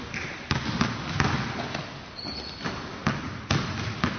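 Several basketballs bouncing on a gym floor at an irregular pace, with footsteps and a brief high squeak about two and a half seconds in.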